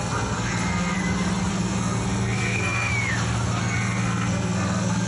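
Pumper fire engine's engine and fire pump running at a steady drone while a charged hose sprays water, with scattered high-pitched shouts over it.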